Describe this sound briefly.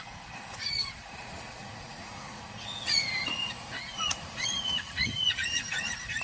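A flock of gulls calling, many short high cries overlapping.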